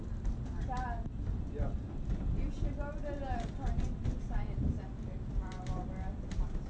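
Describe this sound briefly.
Duquesne Incline funicular car running down its cable-hauled track, heard from inside the car: a steady low rumble with frequent rattles and clicks.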